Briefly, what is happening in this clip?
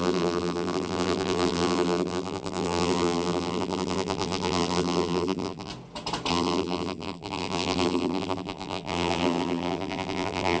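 1998 C5 Corvette's LS1 V8, fitted with a big aftermarket camshaft and still untuned, firing up from a cold start and running at idle. The idle rises and falls unevenly, with several brief dips.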